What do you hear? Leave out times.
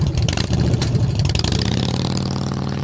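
Harley-Davidson V-twin motorcycle engine running under way, with a few sharp clicks.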